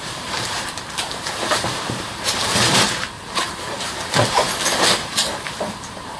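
A black babywearing jacket being pulled out of its clear plastic packaging bag and spread out: crinkling plastic and rustling fabric in short, irregular swishes, loudest about three and five seconds in.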